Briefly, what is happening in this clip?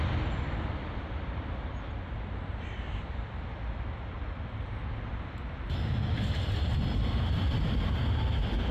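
Steady outdoor city noise: a low rumble of traffic and wind on the microphone.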